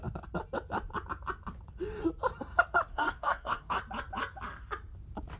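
A person laughing hard and uncontrollably in quick, rhythmic bursts, about four a second, trailing off near the end.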